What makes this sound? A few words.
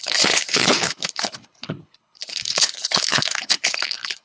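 card pack wrapper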